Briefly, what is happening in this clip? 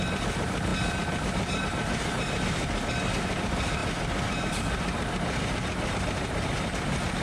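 Shay geared steam locomotive running along the track, heard close to its engine and running gear as a steady mechanical clatter.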